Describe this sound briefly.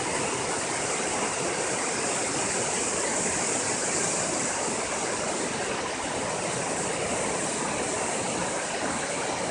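Waterfall cascading down a sloping rock slab: a steady rushing hiss of falling water.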